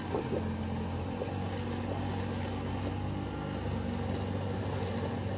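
An engine running steadily, a constant low hum, with a brief knock about half a second in.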